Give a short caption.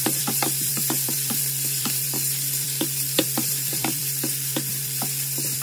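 Cubed marinated chicken sizzling in hot oil in a nonstick frying pan.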